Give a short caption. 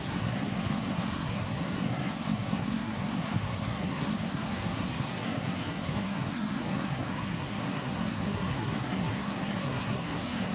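Claas Lexion 560 combine harvester running under load while threshing soybeans: a steady engine and threshing-drum drone mixed with the hiss of the header cutting the crop. It grows slightly louder as the machine comes closer.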